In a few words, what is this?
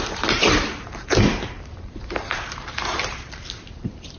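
slime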